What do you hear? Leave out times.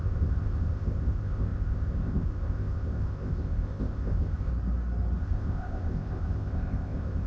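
1993 ABB N5 electric railcar running along the line: a steady, loud rumble of motors and wheels on the rails.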